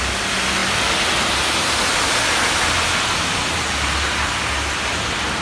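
Steady rain falling on a wet street, a dense hiss that swells a little in the middle, with a low rumble underneath.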